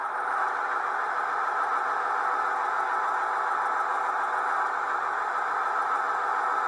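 Sound decoder of an OO gauge model of the North Eastern Railway petrol-electric autocar playing a steady engine-running sound through the model's small speaker, tinny with almost no bass.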